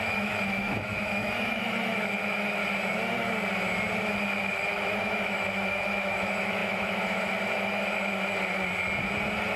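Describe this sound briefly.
Walkera QX350 quadcopter's electric motors and propellers whining steadily while it flies, heard up close through its own onboard camera, with a slight waver in pitch.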